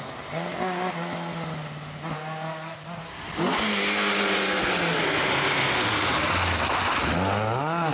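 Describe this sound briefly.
Rally car engines at full throttle as the cars pass one after another, the revs climbing and dropping sharply at each gear change and lift.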